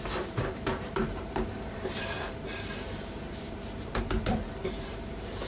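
Floury hands patting and pressing a folded sheet of starch-dusted baklava dough on a silicone pastry mat: scattered soft taps, with a brief rubbing hiss about two seconds in.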